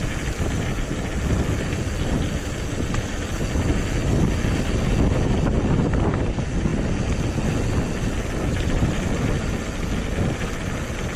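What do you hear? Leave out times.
Steady wind rush buffeting a GoPro 5 action camera's microphone while a mountain bike is ridden, mixed with the rumble of its tyres rolling on the road.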